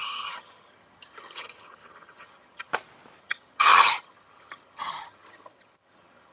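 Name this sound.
human breathing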